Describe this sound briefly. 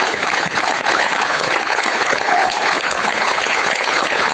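Audience applauding steadily: a long, unbroken round of clapping from a full hall.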